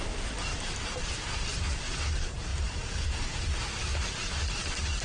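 Wind buffeting the microphone outdoors: a low, uneven rumble under a steady hiss.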